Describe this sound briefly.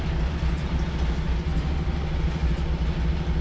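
Semi-truck's diesel engine running steadily, heard from inside the cab as the truck manoeuvres slowly.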